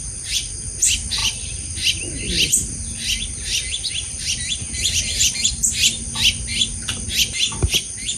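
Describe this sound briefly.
Wild songbirds chirping and calling in many short, quick, overlapping notes, with a steady high-pitched background tone.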